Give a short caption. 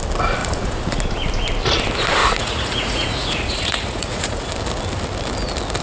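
Small campfire of twigs and kindling catching, crackling and popping, with dry twigs rustling and snapping as more are laid on.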